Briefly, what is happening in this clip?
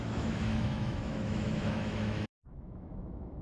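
Jet ski engine running steadily at speed, a constant hum under heavy wind and water noise.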